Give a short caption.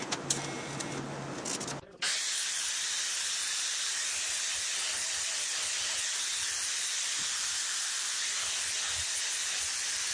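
A string of metalworking sounds.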